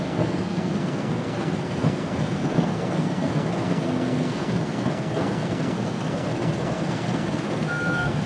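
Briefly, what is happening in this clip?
Wheel loader's diesel engine running under load as it works a gravel pile.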